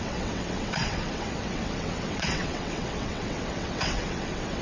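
Three sharp clicks or taps about a second and a half apart over a steady hiss.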